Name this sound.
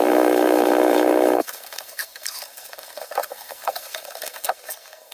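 engine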